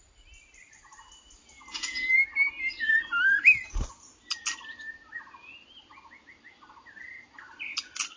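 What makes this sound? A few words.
songbird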